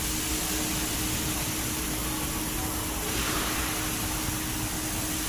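Lexus RC350 running, heard from underneath by the A/C condenser: a steady rushing noise with a steady low hum.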